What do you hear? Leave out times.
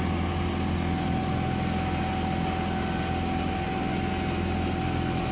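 Massey Ferguson 1736 tractor's three-cylinder diesel engine running steadily under load, driving a front-mounted, shaft-driven two-stage snow blower as it chews into snow and throws it out the chute.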